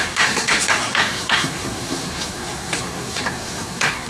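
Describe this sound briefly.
Chalk writing on a blackboard: quick runs of sharp clicks and taps as each word and symbol is written, in bursts separated by short pauses.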